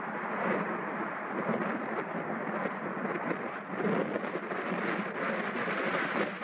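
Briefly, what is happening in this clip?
Airbus A350-900's twin Rolls-Royce Trent XWB turbofans at takeoff thrust: a loud, steady, rough rumble as the jet lifts off and climbs away.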